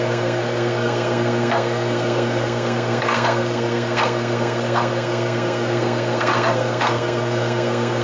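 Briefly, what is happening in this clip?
Heathkit H-47 8-inch floppy disk drive working while the operating system is written to the disk during a sysgen.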